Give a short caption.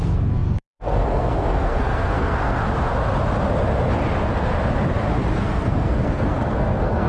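Volkswagen Kombi van driving on a highway: steady engine and road rumble.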